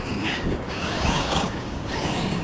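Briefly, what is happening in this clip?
Traxxas X-Maxx 8S electric RC truck driving off across loose beach sand on paddle tires, throwing up sand.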